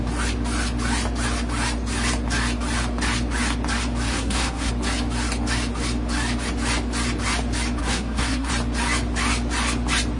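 Paintbrush rubbing acrylic paint back and forth across a canvas in quick, even strokes, about four a second, stopping shortly before the end.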